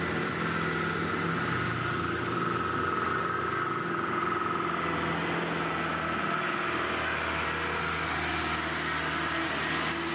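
Old Mitsubishi light truck's engine pulling steadily uphill as it passes close by, with motorcycles going by.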